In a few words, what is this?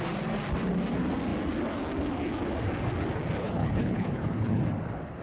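jet aircraft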